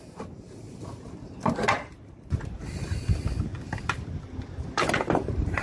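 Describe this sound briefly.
Hand woodworking: repeated sharp knocks and taps of a chisel and other hand tools on wood.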